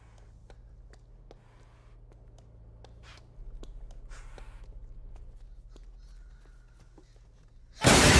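A tense lull: a low steady rumble with scattered soft clicks and a few brief breathy hisses. About eight seconds in, a sudden loud crash as a deer slams into the car.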